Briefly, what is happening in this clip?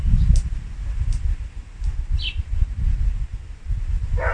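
Outdoor garden ambience.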